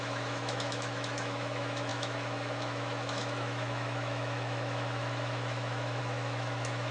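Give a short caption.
Frankford Arsenal Case Trim and Prep Center's electric motor running steadily as brass cases are held to its spinning trim and prep tools.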